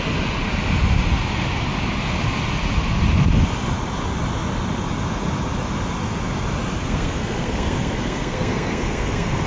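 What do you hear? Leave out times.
A waterfall in spate after days of continuous rain: muddy floodwater pouring over a rock cliff with a steady rush of falling water.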